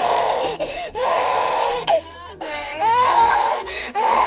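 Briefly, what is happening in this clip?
A baby crying.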